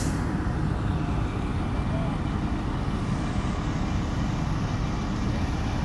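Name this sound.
fire engine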